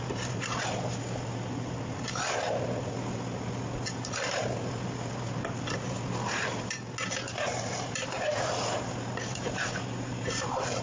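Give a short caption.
A metal slotted spoon scraping and clinking against a metal pot of rice.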